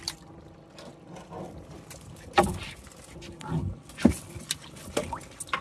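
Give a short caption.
Irregular knocks and clatter of crab traps and gear being handled aboard a small boat. Two thumps stand out.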